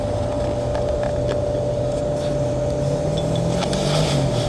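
LPG dispenser running while it fills a gas bottle: a steady whine, with a low hum that rises a little in the second half and a single sharp click near the end.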